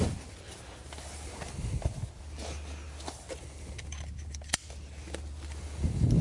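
Strap webbing and buckles on a fabric layout blind being loosened by hand: rustling canvas and webbing with a few sharp clicks, a louder rustling thud about six seconds in, over a steady low hum.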